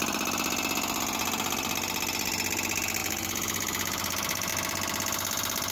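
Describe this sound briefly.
Hydraulic rock breaker on a HİDROMEK backhoe loader hammering rock in a fast, steady pounding.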